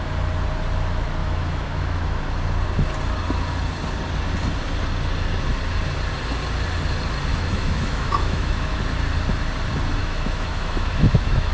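Steady low rumble of road traffic, with two louder thumps near the end.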